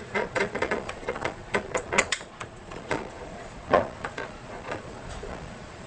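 Hands handling motorcycle wiring connectors and plastic body panels: a quick run of small plastic clicks and rattles, with one louder knock about three and a half seconds in, then sparser clicks.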